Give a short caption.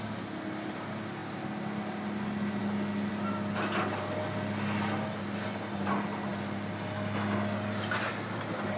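Hydraulic demolition excavators, including a Caterpillar 365BL, pulling down a brick building: a steady diesel engine drone, broken by intermittent crashes and clatter of falling rubble.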